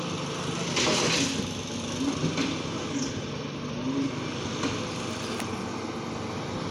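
Cleanaway garbage truck's diesel engine running steadily, its pitch rising and falling a few times. There is a short burst of hissing noise about a second in.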